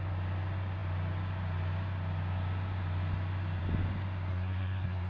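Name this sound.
tractor engine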